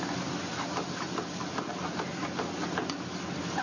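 Chicken curry cooking in a steel kadai: a steady hiss with many small bubbling pops from the thick gravy. A couple of sharp metallic clicks from the ladle come about three seconds in.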